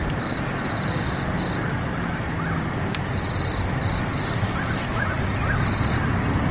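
Steady outdoor background with a low, even rumble, over which a high chirp pulses rapidly in short trills again and again, with a few fainter higher chirps; no thunder is heard.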